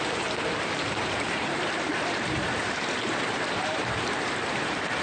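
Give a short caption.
Steady rushing noise of floodwater moving through a flooded street.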